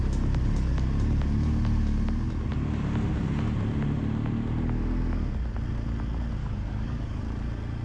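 Motorcycle engine running while riding along a rough dirt track, its note rising and falling between about one and a half and four and a half seconds in, then easing off a little.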